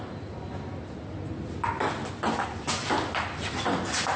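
Table tennis rally: the ball clicking off the bats and the table in quick alternation, about four hits a second, starting about two seconds in.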